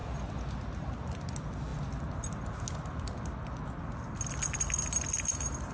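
Metallic jingling, as of keys or small metal tags shaken together, for about a second and a half near the end, over a steady low background noise.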